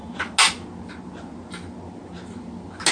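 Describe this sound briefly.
Small plastic drill accessories being handled: a run of sharp clicks and taps, some in quick pairs.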